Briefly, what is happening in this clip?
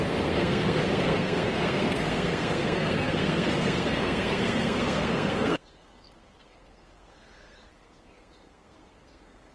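Freight train of tank wagons rolling past close by.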